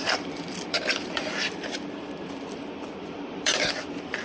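Minced chicken being scraped out of a stainless steel mixer-grinder jar, with scattered clinks and scrapes against the steel: a cluster in the first second and a half, and another about three and a half seconds in.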